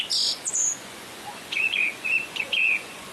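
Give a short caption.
Small birds chirping and twittering throughout, in quick runs of high repeated notes with now and then a higher sweeping call.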